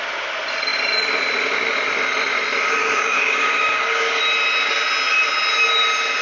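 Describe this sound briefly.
Fein Slugger 14-inch carbide-tipped chop saw running and cutting through a thin-wall 3-inch 6061 aluminium tube.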